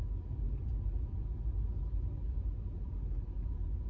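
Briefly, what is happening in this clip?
Steady low rumble of a car driving along a road: tyre and engine noise.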